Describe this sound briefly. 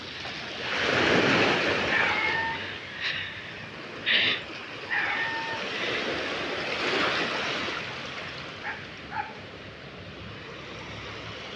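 Small waves washing onto a sandy shore.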